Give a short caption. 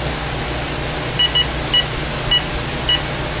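Phone keypad beeping as a number is dialled: about nine short, identical key-press beeps at an uneven pace, one per digit.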